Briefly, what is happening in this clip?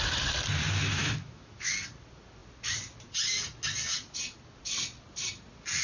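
Small tracked robot chassis driving over gravel and concrete paving stones.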